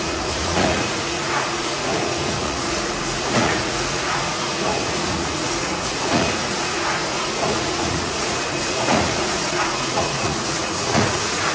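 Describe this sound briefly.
A paper food-container forming machine running steadily: a continuous hiss and hum.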